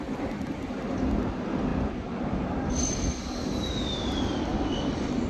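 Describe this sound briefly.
Amusement ride machinery rumbling steadily.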